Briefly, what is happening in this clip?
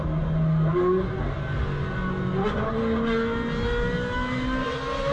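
Ferrari 458 Spider's 4.5-litre naturally aspirated V8 on the move, its pitch climbing under throttle and dropping back several times.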